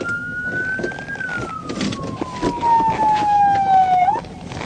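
Police car siren wailing: a slow rise in pitch, a long fall, then a swing back up near the end.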